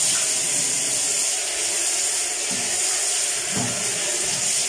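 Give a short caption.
Water running from a handheld shower head into a bathtub as the tub is rinsed down after scrubbing, a steady spray with a couple of soft knocks.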